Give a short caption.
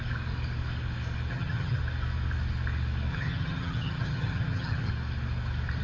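A steady low hum over a background hiss, with a few faint ticks scattered through it.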